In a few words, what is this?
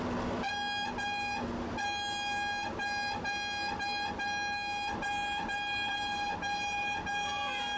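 vehicle horn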